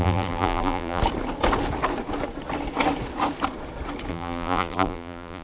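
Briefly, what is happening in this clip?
Silverback Stride SX 29 hardtail mountain bike riding down a rough trail: tyres on dirt and rocks.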